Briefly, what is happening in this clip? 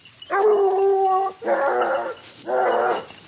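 A pack of basset bleu hounds baying in a chorus of overlapping cries as they hunt on a scent.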